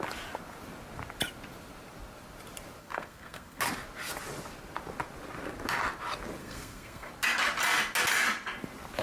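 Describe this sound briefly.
A cardboard product box being handled and opened on a tabletop: taps, knocks, scraping and sliding of cardboard as the box is turned over and the inner tray is worked out.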